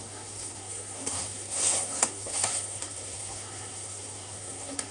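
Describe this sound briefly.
A spoon stirring and scraping thick red garlic-and-chilli chutney frying in an aluminium pot.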